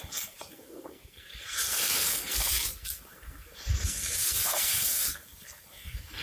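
Skis hissing through snow as a skier turns down an off-piste slope, in a few faint swishes about two and four seconds in, with near silence between them.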